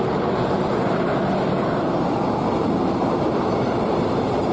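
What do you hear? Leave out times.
Freight train hauled by a JR Freight EH200 electric locomotive passing close by, its container flatcars rolling and clattering over the rail joints.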